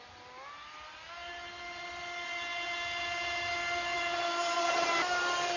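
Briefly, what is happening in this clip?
Miniwerft Kaiser K 500 1:6 scale radio-controlled jetboat running across the water.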